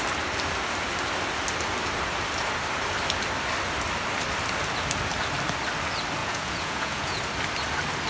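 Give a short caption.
Steady rain falling on leaves and puddled gravel ground, with scattered drips.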